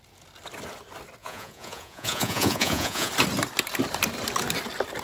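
Packing material in a cardboard box, crumpled paper and styrofoam pieces, rustling and crackling as hands shift it. There are faint scattered clicks at first, then a busy run of crackles and scrapes from about two seconds in.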